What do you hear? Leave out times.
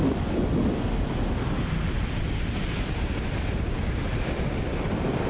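Wind buffeting the microphone, a steady rough rumbling hiss with no distinct events.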